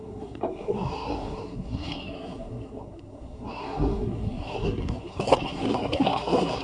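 Water splashing and sloshing against the boat's side as a hooked redfish thrashes at the surface, louder and choppier in the last few seconds.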